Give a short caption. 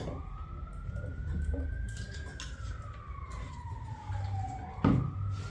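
Emergency-vehicle siren wailing, its pitch slowly rising and falling. Light clicks come through it.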